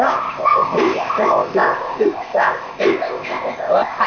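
A dog whining and yipping in short, pitched cries that rise and fall, two or three a second.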